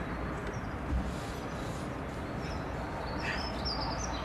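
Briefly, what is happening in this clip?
Steady distant rumble of an Airbus A320 airliner's jet engines.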